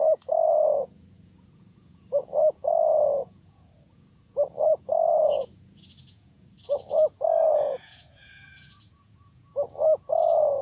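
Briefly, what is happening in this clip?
Spotted dove cooing in a steady series.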